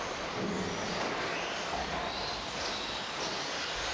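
Several 1/10-scale electric off-road RC buggies racing: high-pitched motor whines rising and falling with the throttle over a steady rush of drivetrains and tyres.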